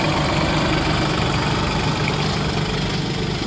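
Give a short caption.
TAFE 6022 compact tractor's diesel engine running steadily at idle.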